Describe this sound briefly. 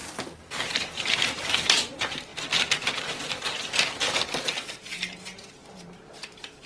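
Dry cassia cinnamon sticks clattering and rattling against each other as gloved hands rummage through them in a cardboard box.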